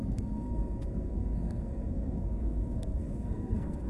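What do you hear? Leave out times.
Jet engines of an Airbus A320-family airliner climbing after takeoff, heard inside the cabin: a steady deep rumble with a thin steady whine on top.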